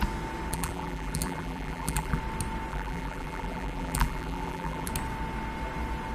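Computer mouse clicking, about a dozen sharp clicks at irregular intervals, over a faint steady high-pitched whine.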